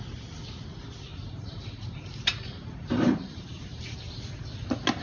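A large metal cooking pot being carried and set down on a stove burner: a few knocks and clicks of metal, the two sharpest near the end, over a steady low background hum.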